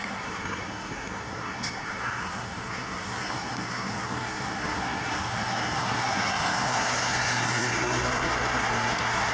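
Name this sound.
traffic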